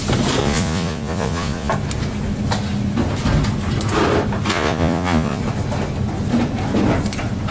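Trading cards and a sorting tray being handled: scattered clicks, taps and shuffles, with a louder knock about three seconds in and another about six and a half seconds in, over a steady low hum.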